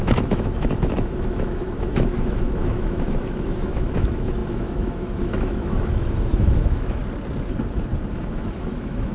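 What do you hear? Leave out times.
Wind rumbling on the microphone outdoors.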